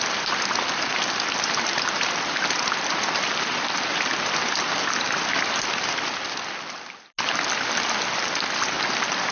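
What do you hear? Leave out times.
Steady rain falling on leaves: an even hiss dotted with many small drop ticks.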